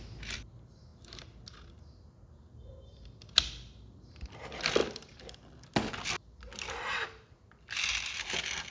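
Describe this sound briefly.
Hands handling a plastic remote-control velociraptor toy: irregular clicks, knocks and rubbing of plastic parts as its tail, legs and head are moved.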